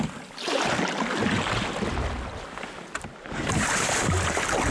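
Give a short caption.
Sea kayak paddle strokes splashing and water rushing along the hull, rising and falling in three surges.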